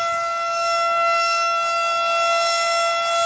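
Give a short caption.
Federal Signal Thunderbeam RSH-10 outdoor warning siren sounding a steady alert tone for a scheduled test: one unbroken pitch held without rising or falling, its loudness swelling and easing slightly.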